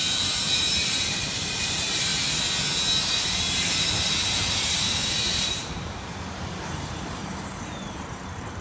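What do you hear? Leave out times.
Angle grinder cutting metal.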